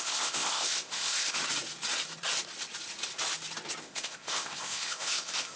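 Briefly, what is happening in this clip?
Plastic stretch wrap being pulled and peeled off a large boxed machine, crackling and rustling in uneven spurts with sharp crinkles.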